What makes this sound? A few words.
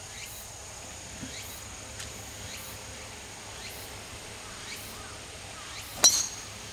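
golf club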